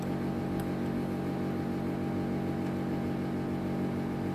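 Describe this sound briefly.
Milling machine's motor running at a steady speed, an even hum with no cutting or knocks.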